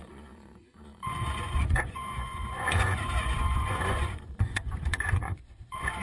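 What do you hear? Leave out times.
Radio-controlled scale trial truck driving, a steady whine over a low rumble, as it crawls over dirt and stones.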